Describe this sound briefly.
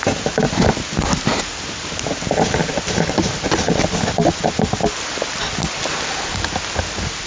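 Rain pattering.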